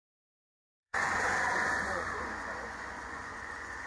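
Steady rushing outdoor background noise that starts abruptly about a second in, with faint voices underneath.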